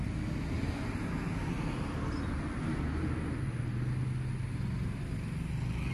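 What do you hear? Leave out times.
Steady low motor rumble of the kind a vehicle engine makes.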